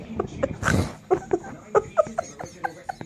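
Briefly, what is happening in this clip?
A small puppy yapping in a quick run of short, high yips as it plays rough.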